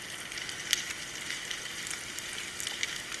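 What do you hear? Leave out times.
Underwater sound picked up by a GoPro in its waterproof housing on a fishing line: a faint, steady crackle of many tiny clicks.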